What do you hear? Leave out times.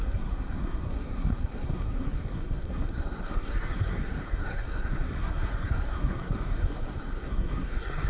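Motorcycle being ridden along a rough concrete and dirt track.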